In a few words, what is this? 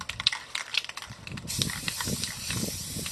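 spray paint can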